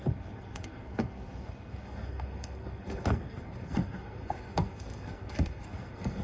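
Hard plastic parts of a kids' ride-on electric jeep's steering knocking and clicking as the steering column is worked onto the steering shaft. About seven separate sharp clicks and knocks at irregular intervals, the loudest about three seconds in.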